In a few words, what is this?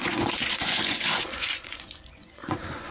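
cardboard box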